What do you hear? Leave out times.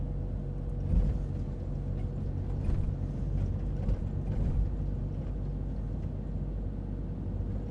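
Scania timber truck driving at a steady speed, its engine humming evenly.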